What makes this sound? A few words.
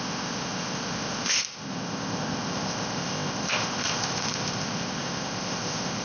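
click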